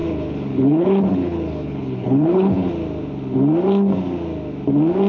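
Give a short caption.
Ford F-150 Raptor's 3.5-litre twin-turbo EcoBoost V6 revved in short throttle blips while standing, with the exhaust in its off-road-only Baja mode.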